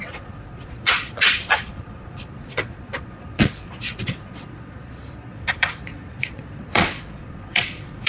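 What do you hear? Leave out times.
The plastic snap clips of an HP Pavilion 15-bs212wm laptop case click into place one after another as fingers press down along its edges. There are about twenty sharp clicks at irregular intervals.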